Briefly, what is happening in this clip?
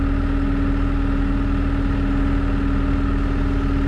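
Tractor engine running steadily at low speed, heard from inside the cab, with a slight change in its pitch late on.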